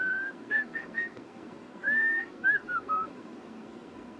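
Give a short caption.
A person whistling a short tune in two brief phrases of a few notes each.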